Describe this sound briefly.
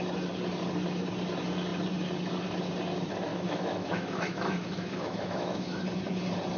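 A steady low hum with an even rushing hiss over it, unchanging in level.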